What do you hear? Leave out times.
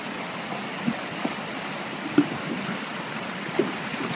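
Steady rushing of a shallow woodland stream.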